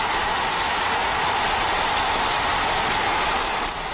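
Football crowd cheering a goal, a loud steady roar with no single voice standing out. It greets the equalising goal that has just been scored.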